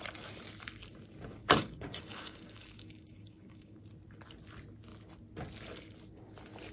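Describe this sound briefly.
A large glossy slime with small beads mixed in, kneaded and stretched by hand: wet squishing with many sharp pops and clicks.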